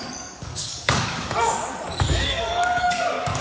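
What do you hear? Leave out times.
Indoor volleyball game: scattered thuds of the ball being hit and landing.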